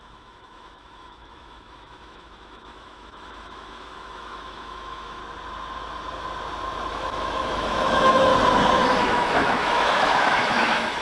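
Passenger train approaching along the track and passing close by. A steady hum at first, then the locomotive and a string of coaches grow steadily louder until the coaches are going past with the rush and rumble of wheels on rails. The sound cuts off sharply at the end.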